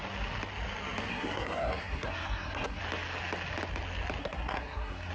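Fireworks exploding: many sharp bangs and crackles in quick, irregular succession over a steady low rumble.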